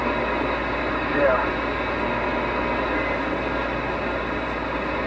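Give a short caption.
A Galaxy DX2547 CB base station receiver plays steady hiss and static through its speaker as it is tuned across the channels in sideband mode.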